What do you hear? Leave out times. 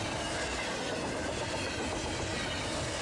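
Norfolk Southern double-stack intermodal train's container cars rolling past close by: a loud, steady run of steel wheels on the rails.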